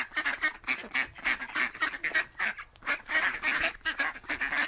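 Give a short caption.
A flock of domestic ducks quacking without pause, many rapid short calls overlapping.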